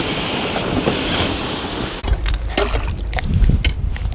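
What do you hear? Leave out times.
Sled of ice-fishing gear dragged over snow-covered lake ice, a steady scraping hiss.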